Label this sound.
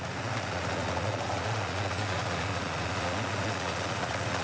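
engine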